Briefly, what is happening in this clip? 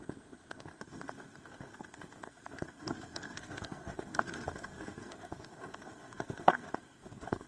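Footsteps of a hiker walking steadily along a dirt trail, with a few sharp clicks scattered through.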